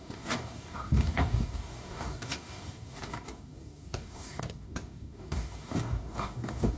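Hotel room door being unlocked and pushed open: scattered clicks and knocks from the lock and handle, the loudest a low thump about half a second in.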